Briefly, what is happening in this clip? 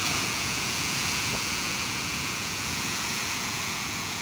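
Sea surf breaking and washing over shoreline rocks, with wind buffeting the microphone.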